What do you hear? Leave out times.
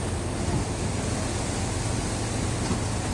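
Small passenger boat under way: a steady rush of wind and water with a low, even engine hum underneath.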